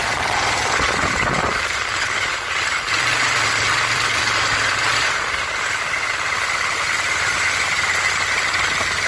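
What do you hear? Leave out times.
A vehicle engine running steadily, its low hum shifting in pitch a few times, under a constant high drone.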